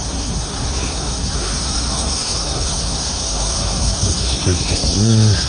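Steady outdoor background of insects buzzing in summer greenery, with a low rumble underneath as the phone is carried.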